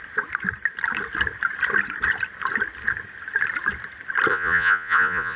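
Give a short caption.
Muffled underwater sound picked up by a submerged sports camera.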